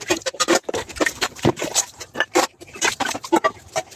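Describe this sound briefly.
Steel utensils and lids clinking and knocking together as they are handled and washed by hand, in a quick, irregular run of small clatters.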